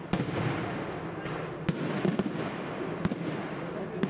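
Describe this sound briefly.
Aerial firework shells bursting in quick succession in a professional display: a dozen or more sharp bangs, irregularly spaced, over a steady hiss.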